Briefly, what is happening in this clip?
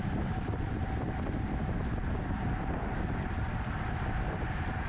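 Steady wind rush on the microphone and tyre noise from a road bike riding at race speed, with a thin steady tone running through it.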